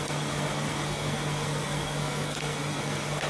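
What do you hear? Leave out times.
Steady low machine hum, typical of a rolled-ice-cream cold plate's refrigeration unit running. Over it come scattered light clicks of wrapped candy canes being handled and set down on the metal plate.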